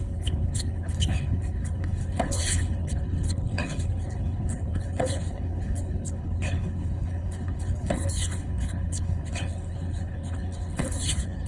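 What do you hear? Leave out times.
Tennis forehands hit off a ball machine's feed.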